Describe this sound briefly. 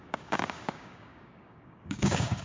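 Aerial firework shells bursting overhead.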